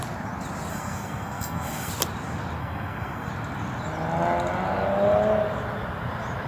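Steady low rumble of city traffic. Past the middle, a motor vehicle's engine note rises and falls for about two seconds and is the loudest sound.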